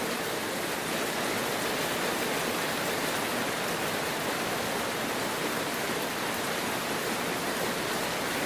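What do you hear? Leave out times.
Heavy rain pouring steadily, an even hiss that holds at one level throughout.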